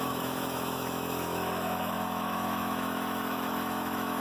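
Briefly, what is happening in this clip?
A Honda 200 cc single-cylinder engine runs steadily, driving a Comet APS 41 three-diaphragm pump that has just been fitted with new diaphragms.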